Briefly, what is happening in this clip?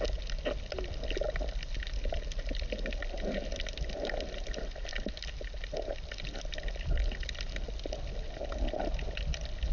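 Muffled water noise heard by a camera held underwater in shallow seawater: a steady low rumble and a shifting wash of water, with many small scattered clicks.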